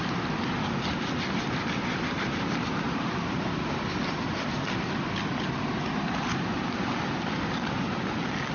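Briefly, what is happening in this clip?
A steady low rumble of outdoor noise with scattered light clicks and crackles from hands pulling apart the sticky flesh and bulbs of a split ripe jackfruit.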